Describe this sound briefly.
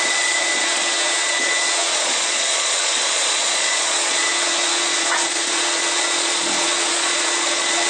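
Steady whirring of an electric motor and fan, a constant rush of air with a low hum and a thin high whine, unchanging throughout.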